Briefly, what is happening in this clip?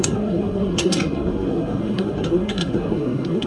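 Hand hammer striking a steel grab ring held in tongs on an anvil, bending it back into shape. The blows come in short bursts of several strikes with pauses between, over a steady low drone.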